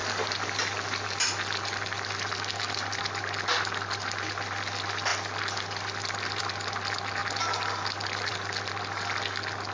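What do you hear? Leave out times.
A large pot of onion, carrot and pepper base gravy boiling hard, a steady bubbling hiss with a constant low hum underneath.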